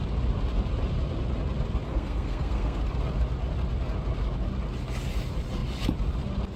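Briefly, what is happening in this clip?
Car idling, heard from inside the cabin as a steady low rumble, with a few brief knocks.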